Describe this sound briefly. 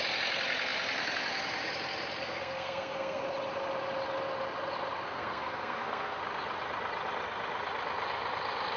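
Old farm tractors driving past one after another, their engines running steadily.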